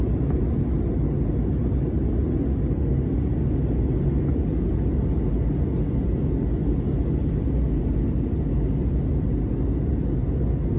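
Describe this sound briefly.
Steady, loud cabin noise of an Airbus A320neo in flight shortly after takeoff: engine and airflow rumble heard from inside the passenger cabin.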